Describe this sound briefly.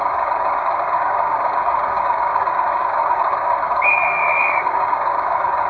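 Sound-fitted 00 gauge model diesel locomotive idling through its small onboard speaker, a steady engine drone.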